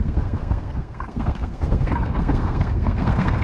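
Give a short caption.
Wind buffeting the microphone over the rattle and knocking of a downhill mountain bike ridden fast on a wet, rough trail, with many short clicks and clatters and a heavy low rumble throughout.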